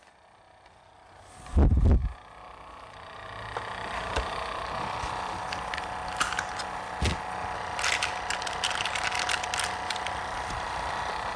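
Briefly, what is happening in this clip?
Small plastic mini air-conditioner desk fan running with a steady whine, tissue paper fluttering in its airflow.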